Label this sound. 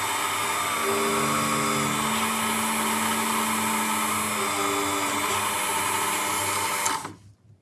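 drill press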